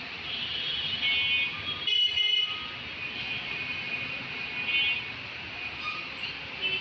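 Street traffic with vehicle horns honking again and again over a steady engine rumble. Several horns overlap, and the loudest blast comes about one and a half seconds in.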